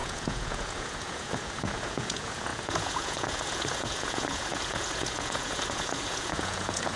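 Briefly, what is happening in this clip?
Heavy rain falling steadily.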